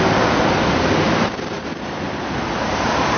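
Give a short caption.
City road traffic noise, a steady wash of passing vehicles.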